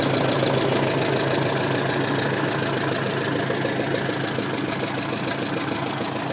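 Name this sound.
tractor engine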